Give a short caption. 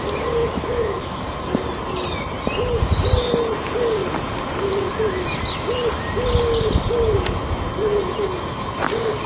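Birds calling.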